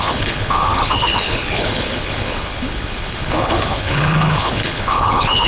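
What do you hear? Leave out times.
Tropical jungle ambience of bird and animal calls.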